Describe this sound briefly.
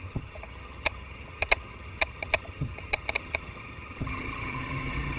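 BMW G 310 GS motorcycle riding slowly over a rough dirt track: constant rattling clicks and knocks as the bike and camera mount jolt over the bumps, above a low single-cylinder engine note.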